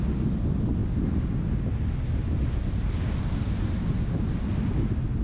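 Rough surf breaking and washing up a sandy beach, under a steady low rumble of wind buffeting the microphone. A wave's hiss swells about two and a half seconds in and fades near the end.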